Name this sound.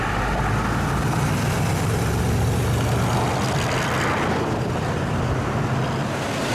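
car engine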